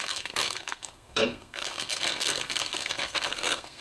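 Clear plastic parts bag crinkling and rustling in the hand as it is handled and opened, in a dense run of crackles with a short pause about a second in.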